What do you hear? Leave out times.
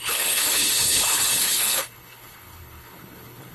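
Cordless power drill triggered briefly: a short blip.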